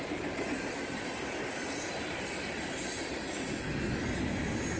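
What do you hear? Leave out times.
A mixed freight train's cars rolling past at speed: a steady rumble and clatter of steel wheels on the rails.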